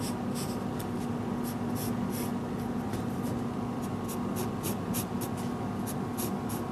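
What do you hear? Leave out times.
Pencil scratching on paper in many short, irregular strokes as the lines of a drawing are traced over and darkened.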